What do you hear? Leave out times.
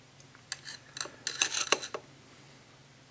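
Screwdriver tip levering the gears on the mainshaft of a 1979 Triumph Spitfire 1500 single-rail gearbox, giving scattered light metallic clicks and clinks as 2nd and 3rd gear are shifted back and forth through their end float of .002 to .003 in.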